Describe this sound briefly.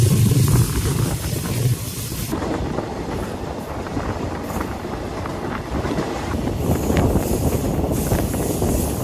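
Diesel-hauled passenger train running along the track, heard from beside a carriage at an open window: a steady rumble of wheels on rails with wind noise.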